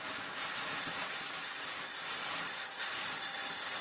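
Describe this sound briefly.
Dodge 318 V8 with a one-barrel carburetor running steadily just after a cold start on full choke. The fast idle has not kicked up, so it sits at its low idle.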